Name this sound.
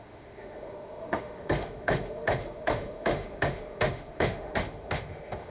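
hammer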